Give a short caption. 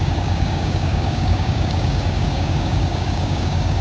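Steady low drone of the engine driving the sand dredge and water pump, with the continuous hiss of a high-pressure water jet spraying into the wet sand.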